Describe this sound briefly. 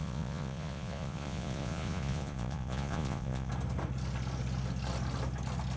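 Deutz Agroplus 70 tractor engine running steadily, driving a PTO-powered Victory 6-inch woodchipper, with a constant low drone.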